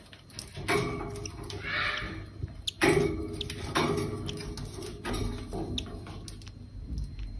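Cockatiel chick's raspy begging calls while being fed by its parent in the nest box, in several rough bursts that start about half a second in, with a few faint clicks.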